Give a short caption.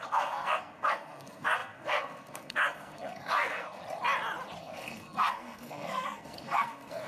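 Several small terriers barking and yapping excitedly, many short, sharp barks in quick succession.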